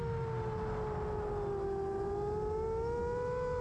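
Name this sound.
drone motor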